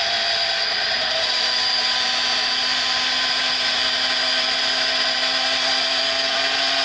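2011 Derbi X-Treme motorcycle engine running hard at high revs, a steady high whine whose pitch and loudness creep slowly upward as it is held flat out in a top-speed run.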